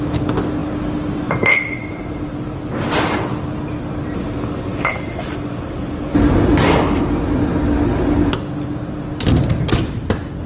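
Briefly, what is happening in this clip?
Metal parts clinking and knocking over a steady machine hum.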